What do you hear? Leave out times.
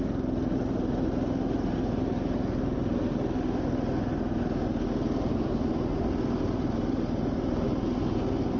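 Predator 212 single-cylinder engine on a Craftsman GT5000 riding mower running steadily under load as the mower is driven along a trail.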